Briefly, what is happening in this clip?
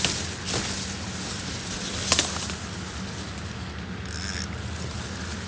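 Fishing reel being cranked, line winding in with a steady whir.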